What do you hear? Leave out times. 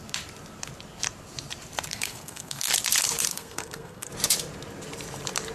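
Kinder Happy Hippo's plastic wrapper being torn open and peeled off by hand.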